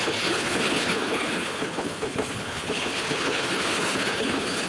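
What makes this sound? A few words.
freight train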